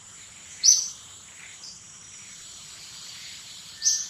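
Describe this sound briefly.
Forest ambience: a steady, high-pitched insect drone.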